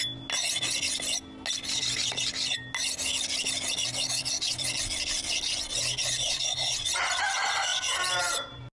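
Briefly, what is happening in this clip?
A spring-steel kitchen axe blade being rubbed back and forth on a wet sharpening stone, a continuous rasping scrape of steel on stone that breaks off briefly a few times.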